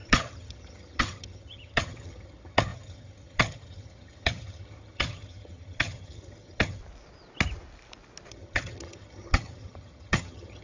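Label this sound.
chopping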